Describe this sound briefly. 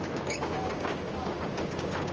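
1924 German-built single-car electric trolley running along its track.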